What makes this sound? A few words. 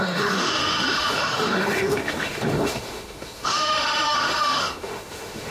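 lamb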